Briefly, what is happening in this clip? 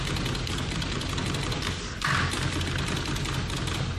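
Typewriter being typed on.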